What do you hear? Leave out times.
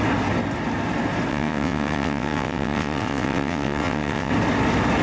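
Root vegetable peeling and washing machine running steadily, its spiral brush roller, driven by an electric gear motor, churning potatoes through with a continuous mechanical noise.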